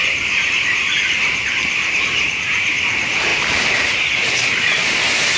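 A flock of young broiler chicks peeping together in a steady, continuous chorus.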